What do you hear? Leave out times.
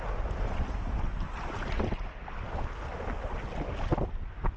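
Wind buffeting the microphone with a steady low rumble, over water splashing and sloshing around a sea kayak as a wooden Greenland paddle strokes through choppy water, with a few sharper splashes.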